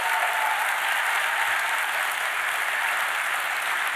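Audience applauding steadily, a dense patter of many hands clapping that eases a little near the end.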